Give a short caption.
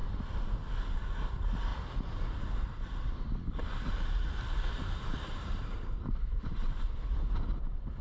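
Wind rushing over the microphone on a fast ski descent, a heavy low buffeting.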